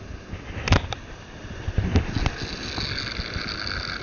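A surf cast with a Penn No. 77 Sea Hawk direct-drive reel: a sharp knock about a second in, a couple of lighter knocks, then the free-spinning spool and handle whirring steadily as line pays out, fading near the end. Surf washes underneath throughout.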